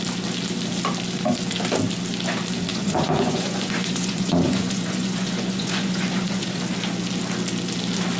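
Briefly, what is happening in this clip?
Food sizzling in a frying pan over a steady low hum, with short clinks and knocks of a utensil against the pan now and then.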